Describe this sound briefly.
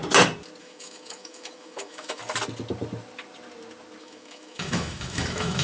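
Light clicks and clinks of steel parts being handled.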